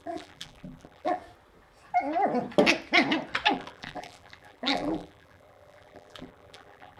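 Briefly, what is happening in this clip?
Two puppies barking and yipping at each other in rough play, in short bursts with quiet gaps between.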